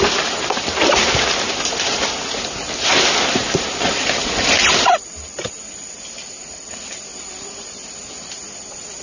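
A machete hacking and scraping into a fibrous palm trunk: irregular sharp chops and tearing scrapes that stop suddenly about five seconds in. After that only a steady high drone of forest insects is left.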